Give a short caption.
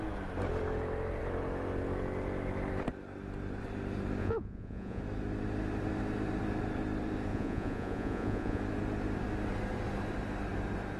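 X-Pro Vader 125cc motorcycle's single-cylinder four-stroke engine running while ridden.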